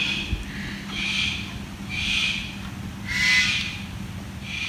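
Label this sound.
bird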